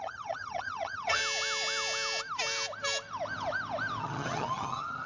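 Emergency vehicle sirens on a convoy of fire engines: a siren yelps up and down about three times a second, and a horn cuts across it with three blasts, the first long, a little over a second in. About four seconds in, a second siren winds up and holds a long wail.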